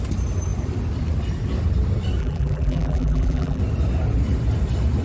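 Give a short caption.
Scania R730's V8 diesel engine idling, a steady low rumble.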